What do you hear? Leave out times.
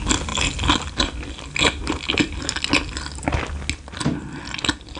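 A person chewing and crunching mouthfuls of pizza crust close to the microphone: a dense run of crisp crunches and wet chews.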